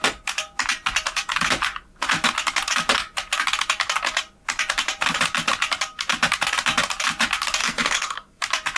Typewriter typing test (typewriter turned off)
Typing sounds from my IBM Electric Typewriter Model 85 (the model 65 and 95 use the same keyboard module and will sound the same) with the typewriter turned off. I flip both power switches as well as push several non-keyboard buttons before I begin typing. This typewriter uses capacative buckling switches (model F) but with a keyboard assembly more similar to the membrane buckling spring keyboard (model M.)
keyboard, keystroke, mechanical, typewriter, typing, vintage